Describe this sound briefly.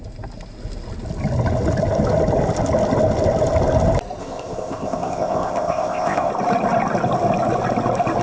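Muffled underwater sound on a scuba dive: gurgling, rumbling bubbles from a diver's regulator over a steady hum.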